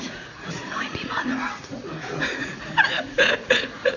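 Hushed whispering voices, with a few short, sharp whispered sounds near the end.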